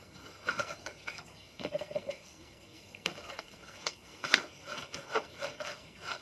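A thin plastic soft-drink bottle being handled while dish-sponge pieces and cotton padding are pushed into it: irregular crackles and clicks of the plastic.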